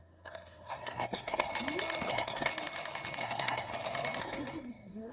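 Toy police motorcycle giving a loud, continuous high-pitched ringing rattle that starts about half a second in and lasts about four seconds, then stops.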